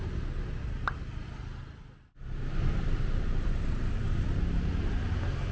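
Street traffic noise: cars passing, with a steady low rumble. A short high squeak comes about a second in. The sound drops out for a moment a little past halfway, then resumes.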